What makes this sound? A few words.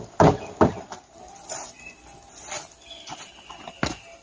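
kayak ramp rollers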